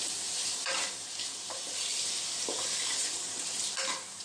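Diced vegetables and spices frying in a pressure cooker pan on a low flame, with a steady sizzle. A wooden spatula stirs them and knocks or scrapes sharply against the pot five times at uneven intervals.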